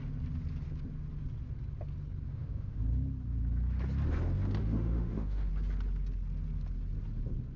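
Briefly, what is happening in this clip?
Jeep Wrangler's engine running at low speed up a rocky off-road climb, its pitch rising and falling with the throttle. Short spells of crunching and scraping from the tyres on rock come and go a few times.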